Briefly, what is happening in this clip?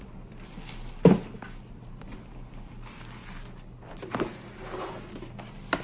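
Cardboard gift boxes and a paper cup being moved and set down on a table: scattered knocks and taps with light rustling.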